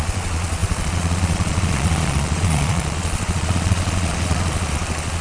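ATV engine running steadily at low revs as the quad crawls through a shallow stream, over a constant rush of water.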